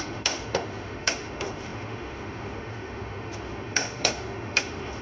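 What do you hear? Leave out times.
Steel spoon knocking and scraping against the side of a stainless steel pot while stirring cauliflower florets into a thick masala.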